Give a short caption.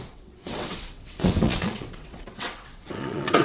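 A bedsheet being smoothed and rustled.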